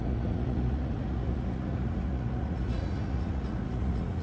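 A sailing catamaran's diesel engine running steadily under way, a loud even drone. The engine is running again after being repaired; it had refused to start.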